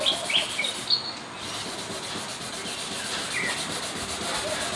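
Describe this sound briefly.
Continuous hand wet-sanding of a plastic car headlight lens, an abrasive sanding pad rubbed back and forth over the lens with spray lubricant. Birds chirp now and then in the background.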